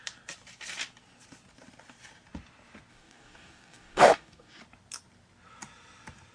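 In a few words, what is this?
book pages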